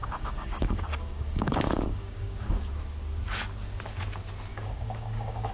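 A dog's paws and claws pattering and scratching on a hard floor and rug as it plays close by, with a louder close rustle about two seconds in, over a low steady hum.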